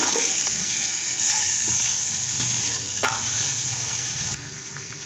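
Raw chicken pieces sizzling in hot oil with fried onions in a metal pot, stirred with a spatula that scrapes and knocks against the pot. There is a sharp knock about three seconds in, and the sizzle quietens near the end.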